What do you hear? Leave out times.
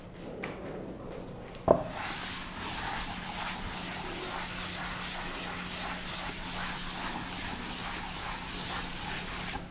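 Chalkboard duster rubbing across a chalkboard to erase it.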